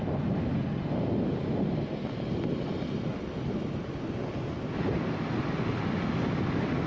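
Wind rushing over the microphone with a motorcycle engine running underneath while riding at road speed, a steady loud noise.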